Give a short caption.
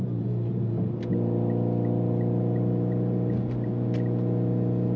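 Turbocharged four-cylinder of a Mitsubishi Lancer Evolution X with an open dump and titanium exhaust, heard from inside the cabin while driving.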